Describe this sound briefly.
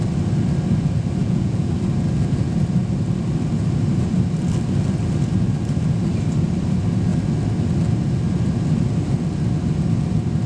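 Jet airliner cabin noise in flight: engines and airflow heard from inside the cabin, a steady dense rumble with a faint steady whine above it.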